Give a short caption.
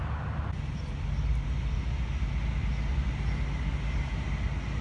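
Steady low rumble of city traffic.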